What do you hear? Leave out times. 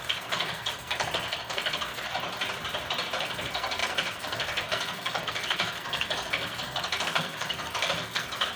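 Homemade electric-motor-driven magnet 'ornithopter engine' spinning fast in its aluminium frame, its moving parts making a steady, rapid mechanical clatter.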